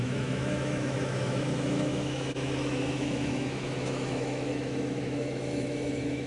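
Kubota tractor's diesel engine running steadily, pulling a Land Pride RCR1872 rotary cutter fitted with new blades, as the tractor drives past and away across the field.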